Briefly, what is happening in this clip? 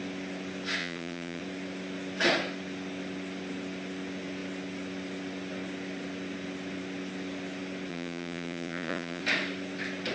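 A steady machine hum in a small room, broken by a scattering of short knocks and bumps.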